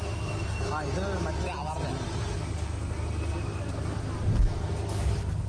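Chatter of a crowd over a steady low rumble, with a single loud knock about four and a half seconds in.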